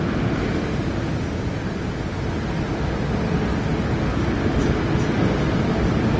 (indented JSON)
{
  "title": "Raining in A Coruña (Spain) - Sant Feliu, Spain",
  "date": "2009-06-05 03:02:00",
  "latitude": "43.36",
  "longitude": "-8.40",
  "altitude": "13",
  "timezone": "Etc/Universal"
}